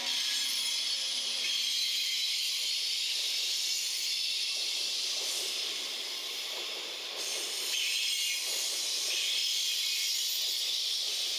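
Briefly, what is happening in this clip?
Freight train container flatcars rolling past, their wheels screeching continuously against the rails: an intense, high-pitched friction squeal with whistling tones over the lower rumble of the wheels.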